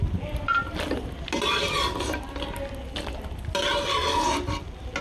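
Cashews frying in desi ghee in a kadhai, sizzling as they are stirred, with three sharp scrapes of the stirrer against the pan. The nuts are being roasted lightly on gentle heat.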